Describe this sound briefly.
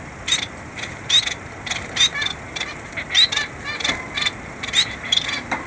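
Small caged finches calling.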